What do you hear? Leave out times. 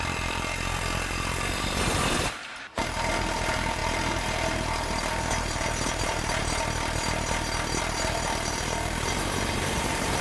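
DeWalt cordless impact gun hammering, in a series of long bursts with brief pauses between them. It is running down the nuts and bolts that clamp the new catalytic converter's flanges to the exhaust pipe.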